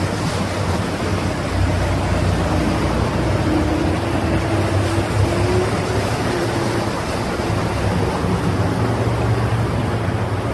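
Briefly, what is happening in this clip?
Motorboat engine droning low as the boat passes along a narrow canal, with the rushing wash of its wake.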